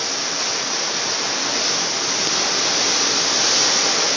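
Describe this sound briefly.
Sea water rushing past the hull of a moving cruise ship, a steady hissing rush that rises and falls slowly in long swells.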